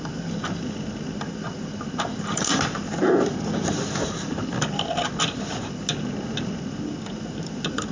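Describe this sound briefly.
Scattered small clicks and taps of hand soldering on an SMD chip adapter board: the soldering iron tip and solder wire touching the chip's pins and the board being shifted under the fingers.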